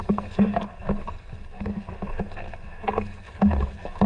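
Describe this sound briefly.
Folding kayak being paddled on open water.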